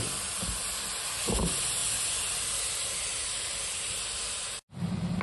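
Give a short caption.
Minced pork and a splash of water sizzling and hissing in a hot non-stick pan.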